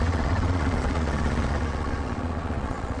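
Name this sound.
motorcycle engine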